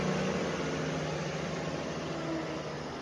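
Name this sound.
tractor engine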